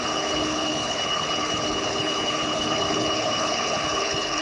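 Benchtop mini mill running, its spindle motor giving a steady whine with a constant high tone, while the end mill takes a shallow cut in metal as the table is fed by hand.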